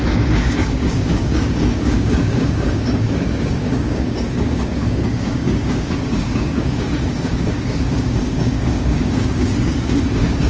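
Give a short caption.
Double-stack container cars of a BNSF freight train rolling past close by: a loud, steady noise of steel wheels on the rails, with faint regular clicking over the rail joints.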